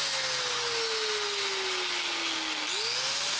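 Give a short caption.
Electric grinder grinding the edges of a steel fender patch piece to fit. The motor runs up to speed.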